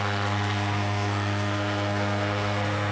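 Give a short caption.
Paramotor engine and propeller running steadily in flight, an even hum that holds its pitch.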